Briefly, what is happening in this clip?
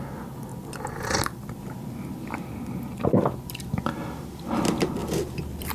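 Yugwa, Korean fried glutinous-rice crackers coated in puffed rice, bitten and chewed close to the microphone.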